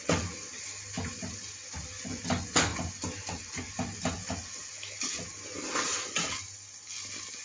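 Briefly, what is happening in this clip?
Wooden spoon stirring greens in an aluminium stockpot: irregular knocks and scrapes against the pot's metal sides and bottom, over a steady high hiss.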